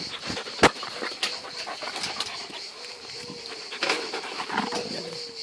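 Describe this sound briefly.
Dogs moving about at a wire fence.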